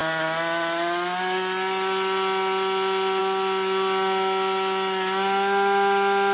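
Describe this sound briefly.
Moki 61 LS two-stroke glow engine with a ringed, Schnuerle-ported piston, driving a propeller.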